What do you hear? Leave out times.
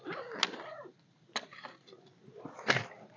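Dry wooden sticks snapping as they are broken by hand.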